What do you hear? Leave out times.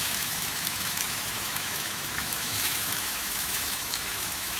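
Chicken pieces frying in hot oil with ginger-garlic paste in a non-stick karahi: a steady sizzle, stirred with a silicone spatula.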